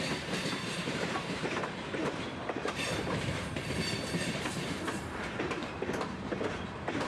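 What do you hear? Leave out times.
Freight train of covered grain hopper cars rolling over a railroad diamond crossing, the wheels banging and clattering steadily across the crossing's rail gaps.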